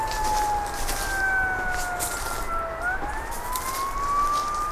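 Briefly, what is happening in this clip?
Emergency-vehicle siren in a slow wail.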